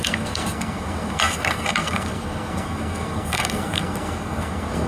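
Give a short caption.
Clear plastic packaging and small plastic doll accessories being handled: scattered clicks and crackles.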